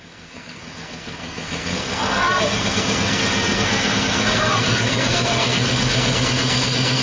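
Altered farm pulling tractor's engine running at the line, hooked to the sled, fading in from silence and growing louder, with a steady low pulsing beat and a faint rising whine near the end.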